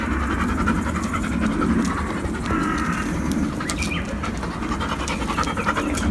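Labrador retriever panting steadily, open-mouthed.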